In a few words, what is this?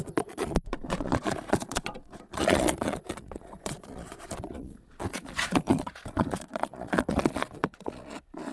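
hand tools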